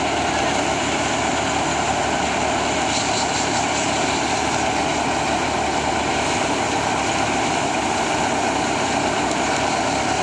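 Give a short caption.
Tractor-driven paddy thresher running steadily while threshing rice: the tractor engine's drone mixed with the noise of the spinning threshing drum as sheaves are fed through.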